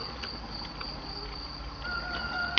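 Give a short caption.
Insects chirring steadily at one high pitch, without a break.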